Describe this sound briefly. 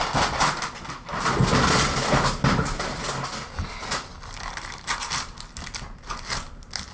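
Foil-wrapped trading card packs crinkling and rustling as they are lifted out of a cardboard hobby box and stacked by hand, in uneven spells with short pauses.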